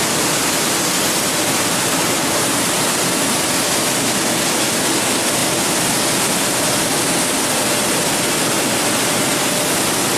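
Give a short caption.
Steady rushing hiss of high-pressure water spray from car-wash washer wands.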